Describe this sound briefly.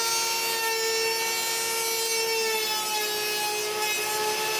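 Black & Decker plunge router with a 3/4-inch straight bit cutting a dado in wood: a loud, steady motor whine whose pitch wavers up and down as the cut goes on.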